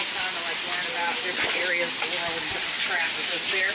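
Indistinct voices of people talking, over a steady background hiss, with a couple of short sharp clicks.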